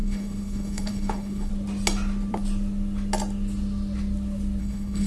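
A kitchen knife cutting a slice from a sponge cake, its blade clicking several times against the ceramic plate, over a steady low hum.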